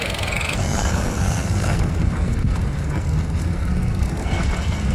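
Wind rumbling over the microphone during a bicycle ride, with one short knock about two and a half seconds in.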